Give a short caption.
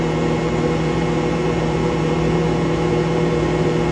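GE over-the-range microwave oven running while it heats water: a steady electrical hum over an even whir, unchanging throughout.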